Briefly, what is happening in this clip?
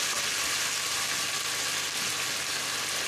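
Red lentils frying and sizzling in a pot of sautéed onion and tomato, stirred with a wooden spoon that scrapes and knocks against the pot.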